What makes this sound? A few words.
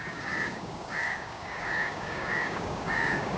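animal call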